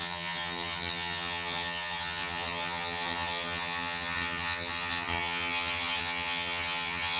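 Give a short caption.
Large vertical band saw sawmill cutting through a long meranti log: a steady machine drone with a high whine and sawing noise.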